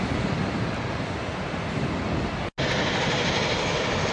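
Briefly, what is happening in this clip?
Jet airliner engines running: a steady high whine over a broad rushing noise.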